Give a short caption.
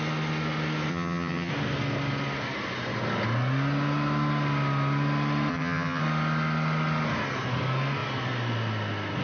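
Snowmobile engine running under the rider, heard from the seat.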